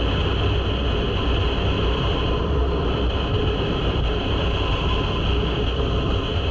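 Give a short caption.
Wind rush on the microphone over the running engine of a 2023 KTM 500 EXC-F single-cylinder four-stroke dirt bike at steady road speed.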